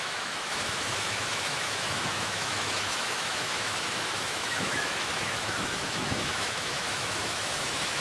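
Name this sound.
waves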